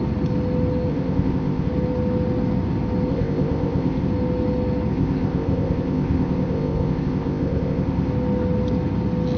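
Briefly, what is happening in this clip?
Airbus A320 passenger cabin noise in flight: the steady roar of the engines and airflow, with a steady droning tone over it.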